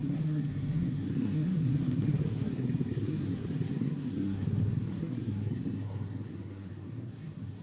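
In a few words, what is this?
cat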